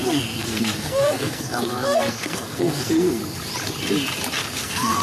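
Young macaques giving short rising squeaks, over low, indistinct voices talking throughout.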